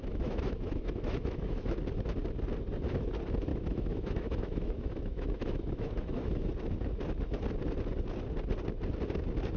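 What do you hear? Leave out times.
Steady wind rush buffeting the microphone of a Honda ADV 150 scooter riding at road speed, with road and vehicle noise beneath it.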